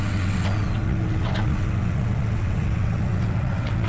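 Backhoe loader's diesel engine running steadily while working, with a few light knocks.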